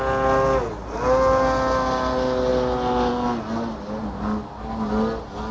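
FPV racing quadcopter motors whining. The pitch dips sharply about half a second in and climbs straight back, then holds steady. From about three and a half seconds in it drops lower and wavers as the throttle changes.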